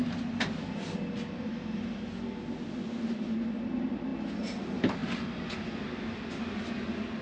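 Steady low mechanical hum with a few knocks and clicks over it, the sharpest about four and a half seconds in.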